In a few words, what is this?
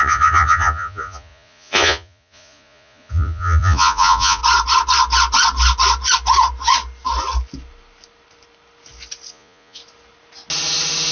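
hand file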